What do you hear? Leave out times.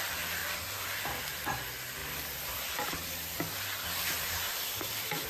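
Marinated pork pieces sizzling in hot oil as they are stir-fried in a stone-coated wok.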